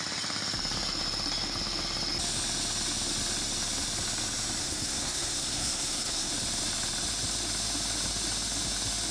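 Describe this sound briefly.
Fully pneumatic ECODRIL 432 drill rig drilling rock with a down-the-hole hammer: steady, loud hammering and compressed-air blast as cuttings are blown out of the hole.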